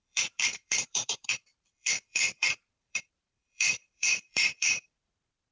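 A metal spoon tapping and scraping against a glass measuring cup and a ceramic mug while melted ice cream is poured out: about sixteen quick, light clinks with a slight ring, in uneven runs.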